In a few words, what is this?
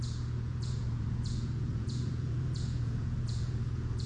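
animal call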